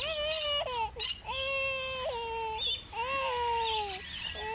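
A young child crying in about four drawn-out wails, each under a second long. Small birds chirp faintly between the wails.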